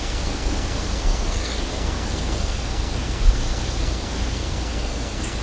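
Steady hiss of background noise with a low hum under it, with no distinct event standing out.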